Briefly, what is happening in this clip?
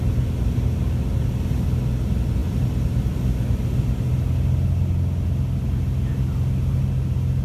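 Piper Turbo Arrow's turbocharged engine and propeller, heard from inside the cabin: a steady drone in flight.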